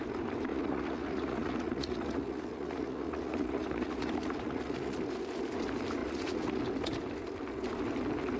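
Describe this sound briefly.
Steady rushing rumble of wind and knobby tyres rolling over a dirt trail, picked up by an action camera mounted on a mountain bike's chainstay, with scattered light ticks and knocks.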